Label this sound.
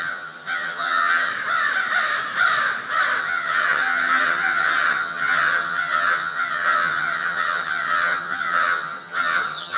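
crow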